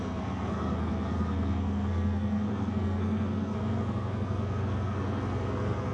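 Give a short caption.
Diesel engine of a High Speed Train's Class 43 power car running as the train approaches and passes close by.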